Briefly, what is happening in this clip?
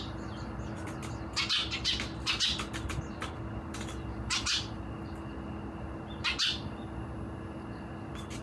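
Eurasian tree sparrows chirping.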